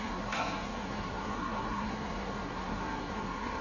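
Steady drone of running industrial machinery, with a faint steady whine and a low hum, and one short ringing metallic clank about half a second in.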